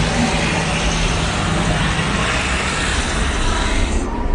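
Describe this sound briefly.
City road traffic: cars and buses running and passing through an intersection, with a low engine hum.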